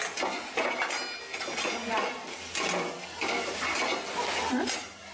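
Steel spatula scraping and clinking against a stainless steel kadhai while stirring fried onions with turmeric: a run of irregular metal scrapes and knocks.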